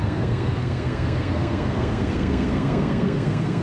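Boeing 737's jet engines at takeoff power as it rolls down the runway and departs: a steady, low-pitched noise.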